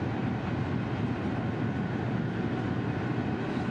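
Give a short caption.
Passenger train running, heard from a carriage window: steady rumble and rail noise with a few sharp clicks.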